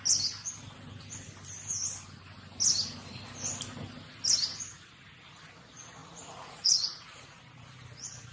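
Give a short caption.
A small bird chirping over and over.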